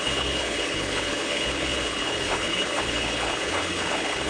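Electric hand mixer running steadily with a thin high whine, its beaters whipping egg whites in a bowl, the whites still at the frothy stage.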